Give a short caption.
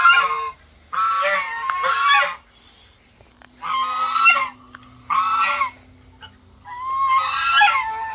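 Several domestic geese honking over and over. Their loud pitched calls come in quick runs of several honks, with short pauses between the runs.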